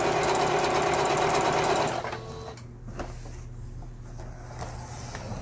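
Singer Fashion Mate 7256 computerized sewing machine running at a steady fast rate, sewing an overlock stitch along the fabric edge, then stopping about two seconds in; the freshly repaired machine is sewing properly. After it stops, a few faint clicks and fabric rustles follow as the cloth is pulled out.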